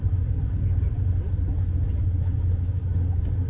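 Rajdhani Express passenger train running on the rails, a steady low rumble with a few faint clicks.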